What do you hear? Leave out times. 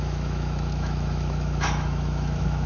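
Small engine idling steadily with a constant low hum.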